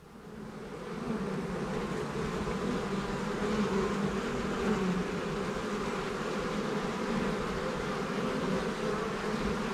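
Bees buzzing steadily, fading in about half a second in.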